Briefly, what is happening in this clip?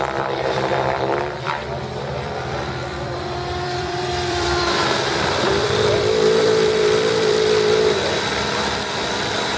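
Radio-controlled model helicopter flying overhead: a steady motor and rotor whine whose pitch shifts a few times.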